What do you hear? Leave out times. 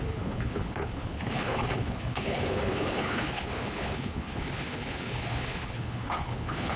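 Scattered clicks and knocks of rowing machine parts and tools being handled, over a steady hiss.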